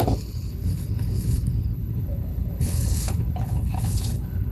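Hands picking up and turning over a plastic portable cassette player (Sharp JC-128): a click at the start, then faint rubbing and scraping of the plastic casing in a few short spells, over a steady low hum.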